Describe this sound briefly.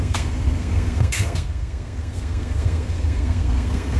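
A few sharp snaps and thumps from the strikes and steps of a taekwondo pattern performed barefoot on a wooden floor.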